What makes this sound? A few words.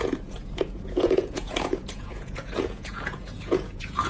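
ice chewing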